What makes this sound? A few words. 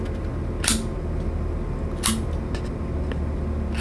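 camera casing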